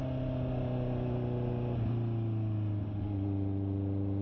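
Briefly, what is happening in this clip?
Honda CB650R's inline-four engine heard from the rider's seat under way.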